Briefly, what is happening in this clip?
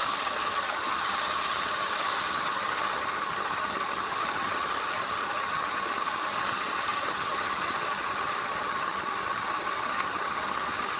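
Band saw running steadily while its blade cuts through a thick block of wood.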